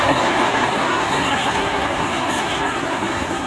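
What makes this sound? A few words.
tractor engine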